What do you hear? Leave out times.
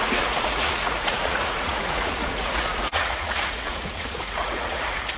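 Outdoor ambience at the water's edge: a steady wash of water and wind noise with a low wind rumble on the microphone, and faint splashing from elephants wading and calves rolling in the mud.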